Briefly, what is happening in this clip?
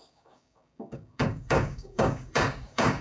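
A hand tool striking repeatedly in a steady rhythm.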